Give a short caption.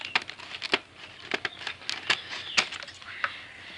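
Sealed plastic packaging being cut and torn open with a blade: irregular crinkling with sharp crackles and clicks.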